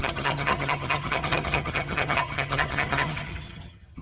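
Electric radiator cooling fan spinning with its blades ticking rapidly and regularly, about eight or nine clicks a second, over a low hum that fades toward the end. The fan is not running clear of something, which the owner calls "not ideal".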